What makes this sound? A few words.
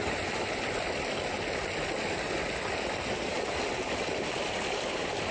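gushing water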